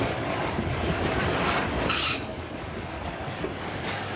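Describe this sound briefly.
Loaded covered hopper cars of a grain train rolling steadily past, wheels clattering rhythmically over the rails.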